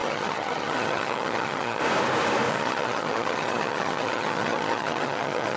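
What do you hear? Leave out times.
Mobile crane's engine running steadily under load while it holds a backhoe loader up and carries it, a loud, even mechanical noise.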